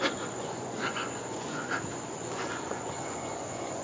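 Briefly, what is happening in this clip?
Insects giving a steady, high-pitched drone, with a few soft footsteps or rustles on the grassy path.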